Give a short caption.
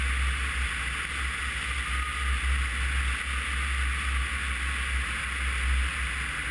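Cessna 140's engine and propeller running steadily in cruising flight, mixed with a heavy wind rumble on a camera mounted outside the cabin.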